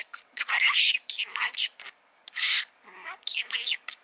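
Budgerigar chattering in a string of short, high, whispery bursts, with a brief pause about halfway through.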